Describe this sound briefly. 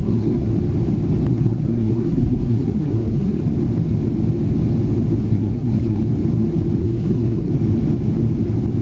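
Steady low drone inside the cabin of a Boeing 777-300ER climbing after takeoff: its GE90-115B jet engines and the rush of air past the fuselage.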